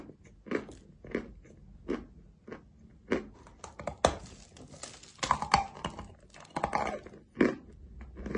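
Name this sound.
chalk chewing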